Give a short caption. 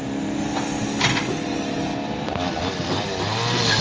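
Komatsu hydraulic excavator's diesel engine running under load as it digs out a tree.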